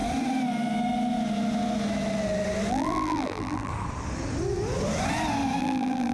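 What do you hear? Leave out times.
Brushless motors of a 5-inch FPV quadcopter (T-Motor F40 Pro II 2600kv) whining in flight, the pitch rising and falling with the throttle.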